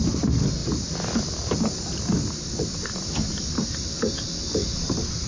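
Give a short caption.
Irregular light knocks and taps from handling a freshly caught small bass and the fishing line aboard a plastic kayak, over a steady hiss.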